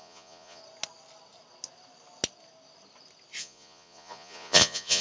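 Small open wood fire being poked with a stick: a few single sharp cracks and knocks, then a louder quick run of knocks near the end, over a steady high chirring in the background.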